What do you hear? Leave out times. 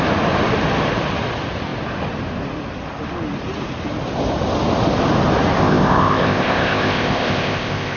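Sea waves breaking and washing up a sandy beach.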